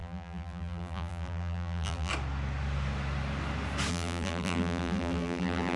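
The hand crank of a 1914 Model T Ford's four-cylinder engine being pulled through with the ignition off and the choke out, priming the cold engine: a few clicks and a short rush of air as the crank turns the engine over. A steady low hum runs underneath.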